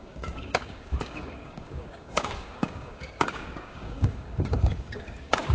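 Badminton rackets striking a shuttlecock back and forth in a fast doubles rally: a string of sharp hits, roughly one every half second, with shoes squeaking briefly on the court.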